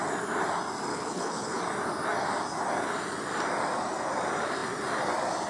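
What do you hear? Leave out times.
Handheld gas canister torch burning with a steady rushing hiss that swells and fades gently as the flame is swept back and forth over wet epoxy. It is flashing over alcohol speckled onto the uncured resin to open up the soapstone pattern.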